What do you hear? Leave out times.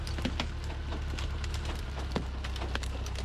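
Diesel engine of a Thaco truck overloaded with acacia logs, pulling slowly and steadily under heavy load, a low rumble with scattered cracks and clicks.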